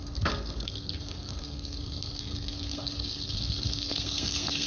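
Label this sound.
frying butter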